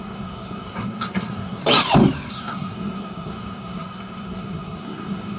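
WPC fluted ceiling panel handled and pushed into place overhead: a few light knocks, then one loud, brief scrape about one and a half seconds in.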